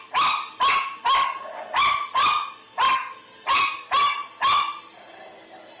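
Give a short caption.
Small dog barking excitedly.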